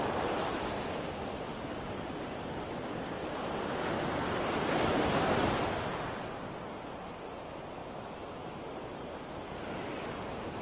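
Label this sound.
ocean surf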